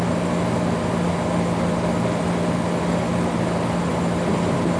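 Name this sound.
hum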